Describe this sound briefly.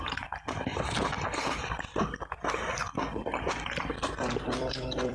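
Close-miked chewing of sambal-coated chicken, a dense run of small wet clicks and crackles from the mouth.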